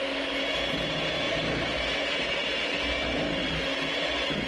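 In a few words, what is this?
hand mixer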